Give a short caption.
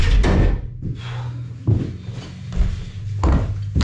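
A series of knocks and taps.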